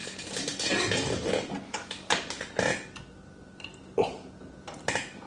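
Hands working at a small refrigerator compressor while fitting its starter relay and overload parts: a rustle of handling, then four short sharp clicks and knocks of small parts and wires being pressed into place. The compressor itself is not running.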